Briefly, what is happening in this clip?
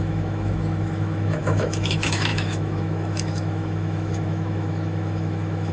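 Tin snips cutting the thin aluminium backing of an SMD LED strip, heard as a few sharp metallic snips and scraping clicks at separate moments, with the strip handled between cuts. A steady low hum runs underneath.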